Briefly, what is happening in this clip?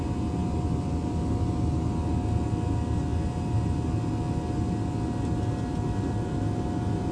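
Jet airliner cabin noise from the turbofan engines and airflow.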